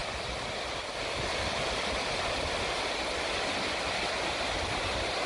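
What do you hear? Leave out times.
Wind buffeting the microphone over a steady wash of distant surf on a tidal beach.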